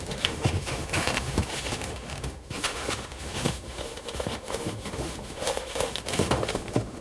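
Latex modelling balloons rubbing and squeaking under the hands as they are twisted and hooked together, in a string of irregular short scrapes and squeaks.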